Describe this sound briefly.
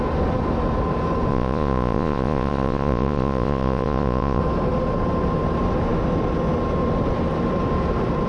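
Can-Am Renegade 1000 ATV's V-twin engine running steadily while riding at a constant pace, a continuous rumble with a steady whine over it.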